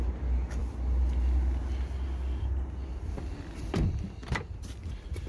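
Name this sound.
car door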